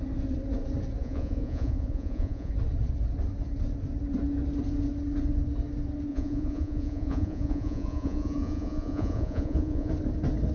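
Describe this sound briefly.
Key System 187 electric railcar running along the track: a steady rumble with a constant hum, and wheels clicking over the rail joints.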